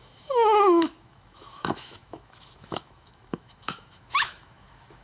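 A dog biting and mouthing a spiky rubber ball toy held in a hand: a short falling squeal about half a second in, then a series of sharp irregular clicks of teeth on the rubber.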